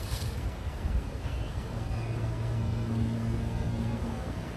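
Wind buffeting the microphone over rushing river current, with a low steady hum from about two seconds in that stops a little after four seconds.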